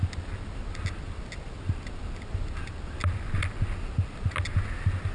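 Skis running through snow on a downhill run, heard faintly from a mounted camera, with soft low thumps throughout and three sharp clicks in the second half.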